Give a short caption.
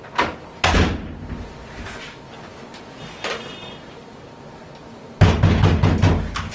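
Knocking on a wooden door.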